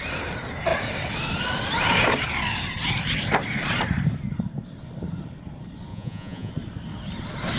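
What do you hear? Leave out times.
R/C monster truck motor whining up and down in pitch as the truck is driven hard across a dirt track.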